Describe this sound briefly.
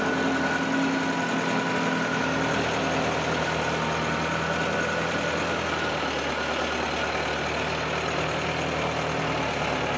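Allis-Chalmers 840 wheel loader's engine running as the machine is driven.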